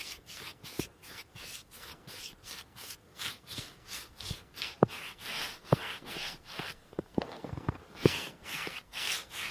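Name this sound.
paintbrush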